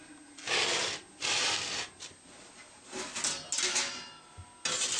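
Several short bursts of scraping and rubbing from handling at a home oven, the loudest near the end.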